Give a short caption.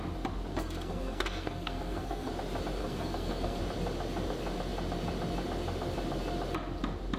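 Hammer blows on steel while a knife blade is forged, over a steady low drone of shop equipment. The strikes are scattered.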